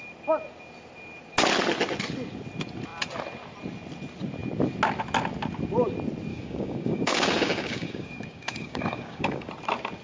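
Two loud shotgun shots about six seconds apart, each with an echoing tail. Several fainter cracks come between and after them.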